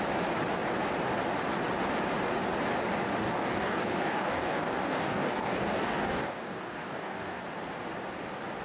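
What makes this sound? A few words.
rain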